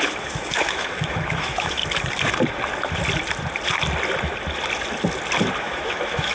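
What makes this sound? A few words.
paddling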